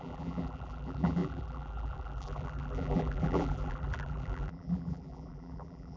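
Local electric train running on the Tokaido Line, heard from inside the carriage: a steady low rumble with a few heavy knocks of the wheels over rail joints. About four and a half seconds in it changes suddenly to quieter running with a faint high whine as the train nears a station.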